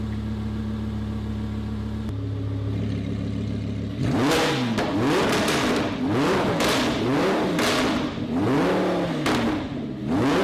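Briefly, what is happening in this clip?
Lamborghini Huracán LP610-4's 5.2-litre V10 running through a Fi valvetronic cat-back exhaust, stationary.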